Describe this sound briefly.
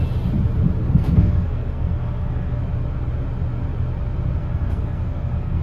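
Kobe Port Liner people-mover car at a station.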